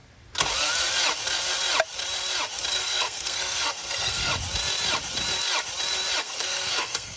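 Honda H22 four-cylinder engine cranking on its starter motor without firing, throttle held wide open, for a compression test on cylinder three. It gives a rhythmic chug of about three pulses a second, starting about half a second in and cutting off near the end.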